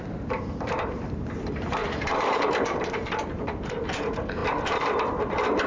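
Safety chain rattling and clinking as it is hooked on to secure a truck-mounted Burro forklift: a run of quick clicks, with denser rattling about two seconds in and again in the latter part.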